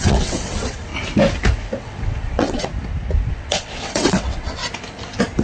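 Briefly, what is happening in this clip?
Handling noise from a cardboard box: scattered knocks and taps.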